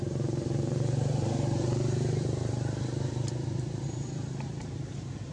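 A motor vehicle engine running with a steady low hum, swelling over the first couple of seconds and then easing off.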